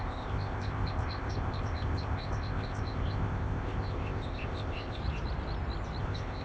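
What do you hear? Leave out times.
Open-country dawn ambience.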